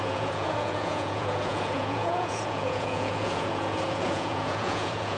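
Bus cabin noise while riding: a steady low engine drone under even road rumble.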